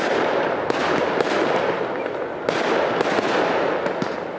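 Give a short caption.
Cake fireworks firing a loud, dense, near-continuous barrage of launch shots and aerial bursts.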